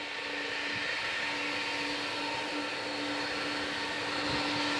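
Boeing 777-200 airliner's jet engines whining steadily as it taxis, several steady tones over a rushing hiss, growing slowly louder.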